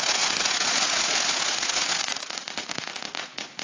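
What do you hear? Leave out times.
Ground fountain fireworks spraying sparks with a loud, dense, continuous hiss and crackle.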